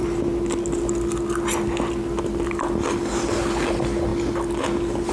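A person chewing a mouthful of lettuce-based taco salad: quiet, irregular crunches, with a steady low hum underneath.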